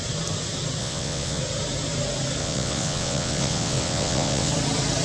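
Steady hum of an engine running in the background, growing slowly louder toward the end.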